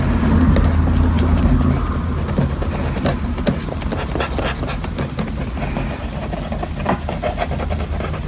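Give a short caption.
Scattered small taps and scratches of ink being dabbed and worked onto the painting surface, over a steady low hum.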